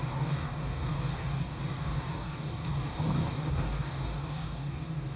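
Car engine and road noise heard from inside the cabin while driving slowly, a steady low hum, with one brief sharp click just after the start.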